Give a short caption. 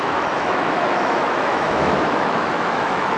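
Steady rushing background noise of a covered tennis hall.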